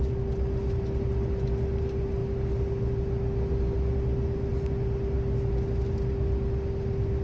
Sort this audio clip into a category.
Soundscapes > Urban